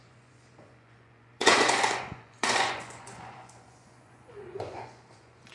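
Glass marbles flicked and rolling across a hard floor: two loud clattering rolls about a second apart, each dying away, then a fainter one near the end.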